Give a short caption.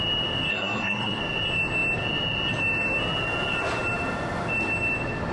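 A fully automated metro train stands at an underground platform with a steady hum and whine of running equipment.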